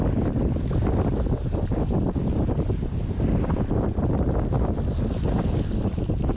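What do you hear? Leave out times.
Heavy wind buffeting the microphone over sea surf washing against jetty rocks, with a few louder washes of surf now and then.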